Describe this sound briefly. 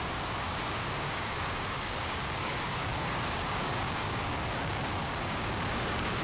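RS-25 liquid-hydrogen/liquid-oxygen rocket engine firing in a static hot-fire test on its test stand: a loud, steady rushing noise that holds even with no break.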